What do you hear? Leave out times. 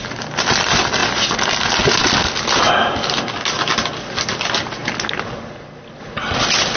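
Clear plastic bags crinkling as they are handled and opened.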